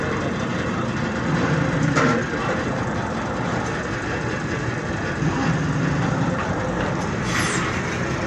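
Hydraulic press running steadily as its ram bears down on a bent excavator boom pin to straighten it, with a sharp click a little after two seconds and a short squeal falling in pitch near the end.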